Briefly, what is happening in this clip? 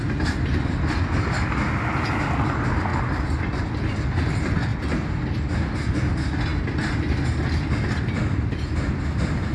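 Empty mineral hopper wagons of a freight train rolling past: a steady rumble of steel wheels on the rails with a rapid run of clicks as the wheels cross rail joints.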